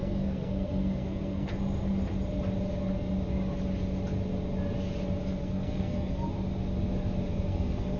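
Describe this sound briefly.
Steady hum with a constant low tone from a Kawasaki C151 metro train standing at a platform with its doors open, its on-board equipment running while it waits.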